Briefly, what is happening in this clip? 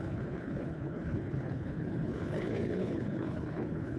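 Steady engine and road noise from a vehicle travelling along a paved highway, with low buffeting on the microphone.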